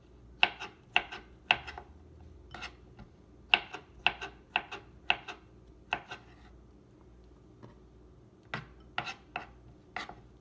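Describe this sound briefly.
Small kitchen knife slicing black olives into rings on a plastic cutting board.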